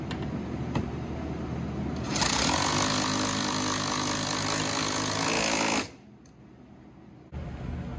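Cordless hammer drill driving a 13 mm socket on a long extension, running down mechanical lock nuts on the bolts of a dash mount. It runs hard for about three and a half seconds, starting a little under two and a half seconds in, then stops suddenly, over a low steady background hum.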